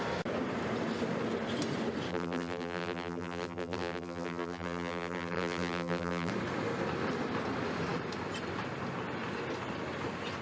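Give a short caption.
Hydraulic tracked excavators, a Hitachi Zaxis 250 LCN and a CAT 329E, running their diesel engines steadily under working load. Metal clanks and gravel scraping from buckets and tracks come through now and then.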